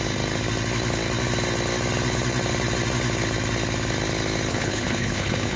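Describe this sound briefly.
Big-bore 52 mm Husqvarna 372XP two-stroke chainsaw, fitted with a 272XP pop-up piston, idling.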